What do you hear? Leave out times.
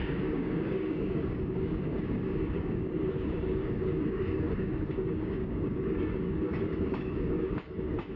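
Indian Railways passenger express train running: a steady, loud rumble with a few sharp clacks of the wheels over rail joints.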